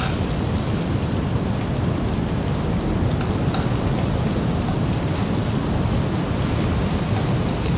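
Small smelt fish frying in a pan, a steady sizzle, over a low rumble of surf and wind, with a few faint clicks of the turning utensil against the pan.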